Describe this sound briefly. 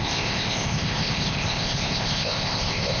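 Birds calling: scattered high chirps and trills over a steady high-pitched tone.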